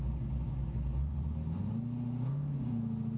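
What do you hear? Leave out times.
A 5.3 LS V8 swapped into a BMW E36, running through homemade tri-Y-style headers, idles steadily, heard from inside the cabin.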